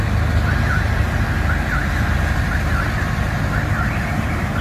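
Diesel engine of a concrete mixer truck running as the truck moves slowly: a steady low rumble, with faint repeated high chirps above it.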